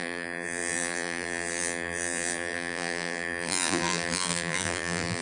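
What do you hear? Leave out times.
A kitchen knife blade stroked across a sharpening stone: several short, quiet scraping strokes.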